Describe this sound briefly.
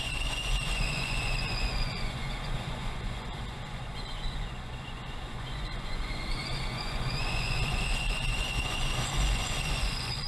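Motorcycle on the move, its engine and wind giving a steady low rumble on the bike-mounted camera, with a high whine that rises and falls several times.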